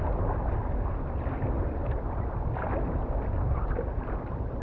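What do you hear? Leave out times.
Wind buffeting the microphone of a camera mounted on a one-person outrigger canoe, over water sloshing against the hull.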